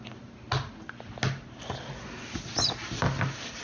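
Slime being handled and worked in the hands and its plastic container: sharp clicking pops, three standing out above softer squishing and rustling.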